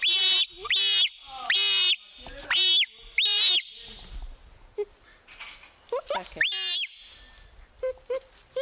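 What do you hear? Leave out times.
Bonobo screaming.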